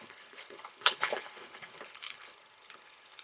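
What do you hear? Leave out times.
Plastic power adapter and cables being handled on a desk: scattered light clicks and rattles.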